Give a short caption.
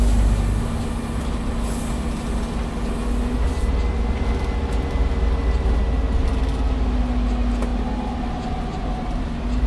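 SOR NB12 city bus heard from inside while riding: the engine runs with a steady low rumble whose loudness and pitch rise and fall as the bus drives, with faint whines gliding up and down.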